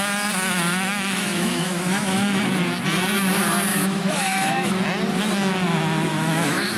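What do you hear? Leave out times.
Small two-stroke youth motocross bikes running on the track, their engines revving up and falling back again and again through the corners, several at once over a steady engine drone.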